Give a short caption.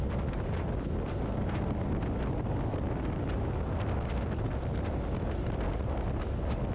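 Loud, steady wind rush buffeting an action-camera microphone while riding a Yamaha NMAX scooter at speed.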